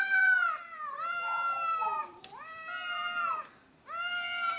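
Two domestic cats caterwauling at each other in a standoff: long, drawn-out, wavering yowls that overlap at times, the threat calls of a cat fight. The yowling breaks off briefly about three and a half seconds in, then starts up again.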